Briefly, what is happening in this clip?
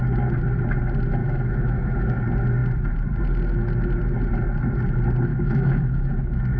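Can-Am Maverick Trail 800's V-twin engine running steadily as the side-by-side drives along.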